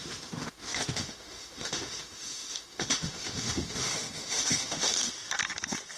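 Cardboard box being opened by hand: irregular scrapes, rustles and knocks of cardboard flaps and packing.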